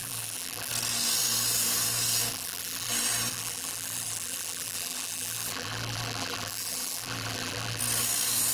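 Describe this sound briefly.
Small benchtop belt sander running with a steady motor hum while a piece of sheet metal is pressed against the moving belt in passes.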